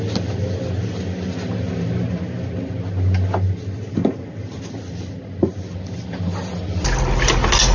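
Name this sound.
faucet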